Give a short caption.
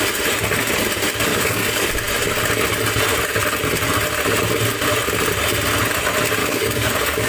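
Electric hand mixer running steadily, its twin wire whisk beaters whipping egg, sugar and milk into muffin batter in a plastic bowl.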